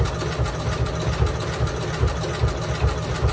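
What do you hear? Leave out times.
Sewing machine running fast, stitching an appliqué letter onto a towel with a rapid, even rhythm.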